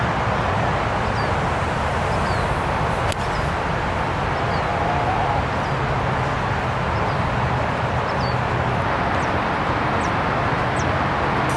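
A 6-iron striking a golf ball: one sharp click about three seconds in, over steady outdoor background noise.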